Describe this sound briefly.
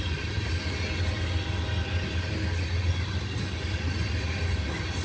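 Loaded ethanol tank cars of a freight train rolling past close by: a steady low rumble of steel wheels on rail, with clicks over the rail joints and thin wheel squeal at times.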